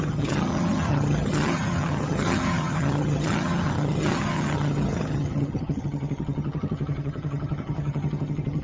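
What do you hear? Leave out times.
Suzuki Satria FU's single-cylinder four-stroke engine through a WRX K3 aftermarket muffler freshly repacked with glass wool. It is revved in a series of quick throttle blips.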